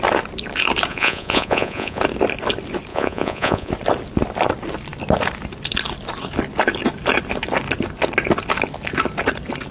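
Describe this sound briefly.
Close-miked eating: crisp crunching bites into sauced Korean fried chicken and chewing, with many sharp crackles of the coating throughout.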